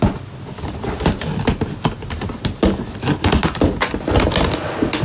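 Scattered light clicks and taps of paperback books and paper being handled on a table, irregular, with the sharpest click about half a second in.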